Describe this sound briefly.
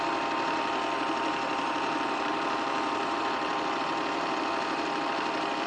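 8mm film projector running: the steady mechanical whirr and clatter of its film transport, with a steady tone near 1 kHz.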